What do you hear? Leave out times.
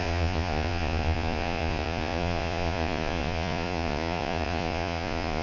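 W7 series Shinkansen train pulling out of the station and running past alongside the platform.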